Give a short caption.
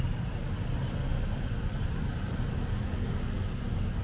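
Steady city road-traffic rumble.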